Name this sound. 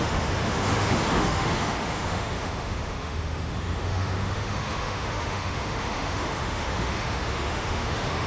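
ocean waves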